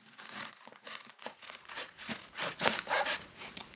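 Chef's knife slicing through a fresh leek onto a wooden cutting board: a run of short cuts at an uneven pace, louder around three seconds in.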